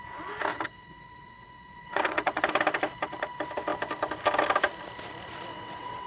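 Axial SCX10 RC crawler's electric motor and geared drivetrain working as the truck climbs a sandy bank. A short burst comes about half a second in, then a fast mechanical clatter lasts about three seconds from about one and a half seconds in.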